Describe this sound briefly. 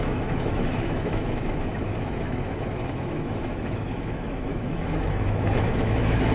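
Steady low rumble of engine and road noise inside a moving vehicle's cabin at highway speed.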